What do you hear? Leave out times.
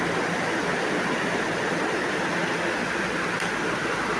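Steady rushing background noise.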